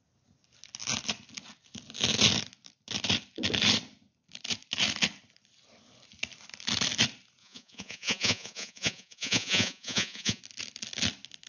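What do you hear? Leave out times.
Black hook-and-loop (Velcro) tape peeled apart by hand over and over.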